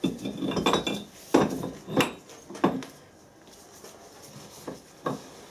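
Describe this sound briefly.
Cloth wiping and rubbing over a metal tractor half-shaft bearing housing as it is cleaned by hand.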